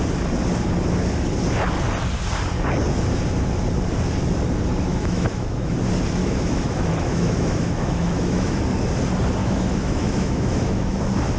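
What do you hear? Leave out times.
Jet ski engine running at a steady pitch, with wind buffeting the microphone and water rushing past the hull.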